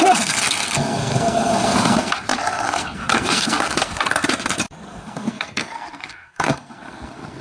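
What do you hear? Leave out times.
Skateboard wheels rolling over rough concrete.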